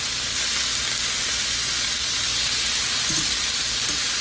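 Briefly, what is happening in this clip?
Beef strips sizzling in butter in an electric skillet, a steady frying hiss, with a few short knocks against the pan as the strips are turned.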